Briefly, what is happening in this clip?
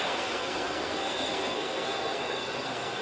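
Passenger train rolling away down the track, the steady rumble of its cars and wheels slowly fading.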